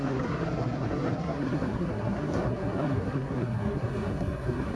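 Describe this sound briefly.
Steady, loud rumbling noise of a boat under way on open water: wind buffeting the microphone, with water noise from the moving hull.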